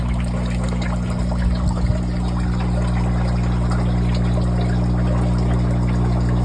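Water pouring and trickling in an aquaponics sand grow bed, over a steady low hum.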